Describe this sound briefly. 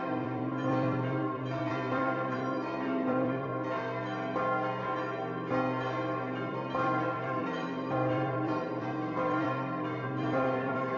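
Church tower bells ringing in a continuous full peal. Several bells strike over one another, their tones overlapping above a steady low hum.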